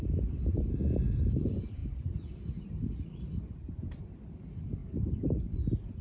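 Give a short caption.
Wind gusting across the microphone, with faint birdsong chirping.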